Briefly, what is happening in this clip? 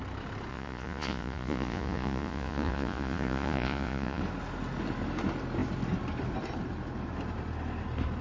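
Kubota M6040SU tractor's diesel engine running steadily under load as it pushes soil and brush with its front blade. A few sharp cracks and knocks cut through.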